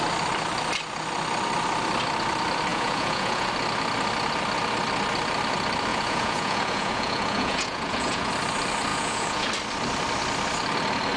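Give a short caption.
Peterbilt 320 side-load garbage truck's diesel engine running steadily at idle, with a steady high whine over it, while the automated side-loader arm is worked.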